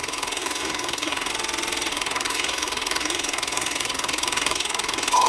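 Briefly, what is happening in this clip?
Old film projector running, a steady mechanical clatter under a film-leader countdown.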